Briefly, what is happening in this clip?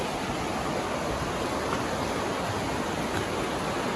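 Shallow, rocky creek running over stones and riffles.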